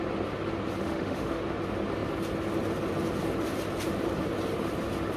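Steady background hum of a shop, with a constant low drone, and a few faint rustles as a folded fabric dress piece is lifted and spread out on a glass counter.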